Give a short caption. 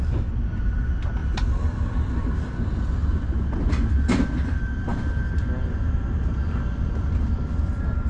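Shinkansen bullet train running at speed.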